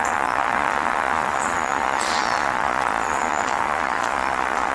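Steady outdoor background noise with several faint, high, thin bird calls over it: short whistled notes at the start, about one and a half seconds in and about three and a half seconds in.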